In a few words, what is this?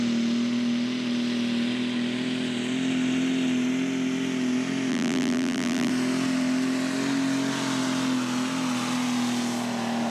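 tractor engine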